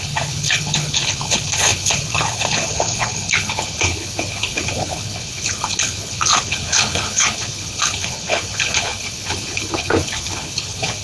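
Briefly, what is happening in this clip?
Close-miked mouth sounds of a person eating masala instant noodles: soft, wet chewing with many small irregular clicks and smacks.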